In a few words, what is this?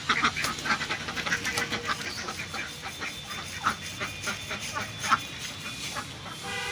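duck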